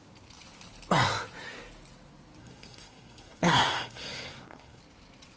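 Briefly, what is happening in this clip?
A man breathing out hard and catching his breath after a set of cable triceps pushdowns.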